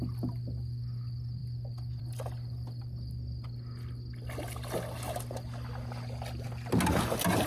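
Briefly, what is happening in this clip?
A motor's steady low hum on a jon boat.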